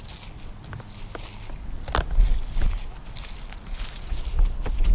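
Scattered rustles and light crunches of wood-chip mulch being worked by gloved hands, with a few sharp clicks, over a low rumble of wind on the microphone.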